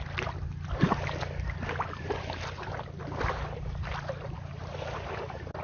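Small waves lapping at a sandy shoreline, a run of small irregular splashes, with wind rumbling on the microphone.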